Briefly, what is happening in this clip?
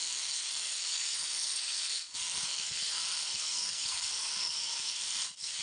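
Angle grinder running with its disc ground against a spring-steel knife blank, a steady high grinding hiss.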